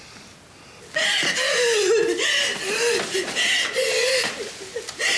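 A high-pitched voice laughing and giggling in short broken bursts, starting suddenly about a second in after a quiet moment.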